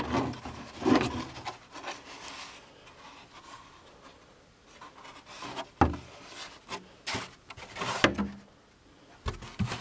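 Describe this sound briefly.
Intermittent rubbing, scraping and knocks of hard plastic parts being handled: a 4-inch plastic elbow and hose adapter being fitted and bolted to a plastic trash-bin lid.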